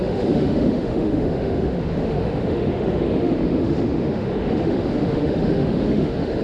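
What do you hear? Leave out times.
Rough surf washing against a rock shelf, mixed with wind buffeting the microphone: a steady, low rumbling wash that swells and eases gently.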